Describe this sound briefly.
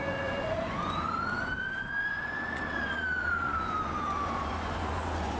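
Fire engine sirens.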